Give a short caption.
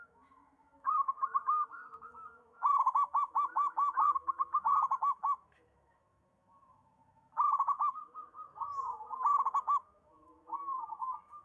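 Zebra dove singing.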